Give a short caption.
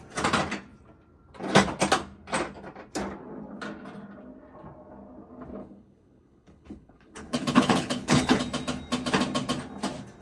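1962 Gottlieb Flipper Clown electromechanical pinball machine in play: bursts of rapid mechanical clacking and knocking from its solenoids, flippers, bumpers, relays and stepping score reels, with a few short quieter gaps between the bursts.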